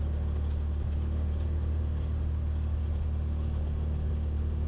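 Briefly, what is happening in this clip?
Can-Am Defender HD7 side-by-side's engine running steadily under load while plowing snow.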